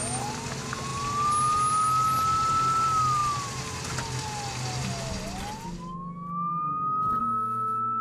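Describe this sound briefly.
Police car siren wailing.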